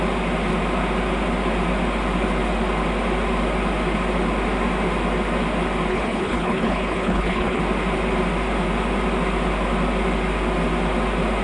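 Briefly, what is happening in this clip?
Steady hum and whir of a stationary PESA Acatus electric multiple unit's onboard equipment running while the train stands at a station, a constant noise with several fixed tones and no change in level.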